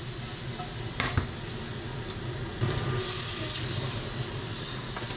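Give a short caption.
Shrimp sizzling steadily as they fry in oil in a frying pan, with occasional sharp clicks of metal tongs against the pan as they are turned.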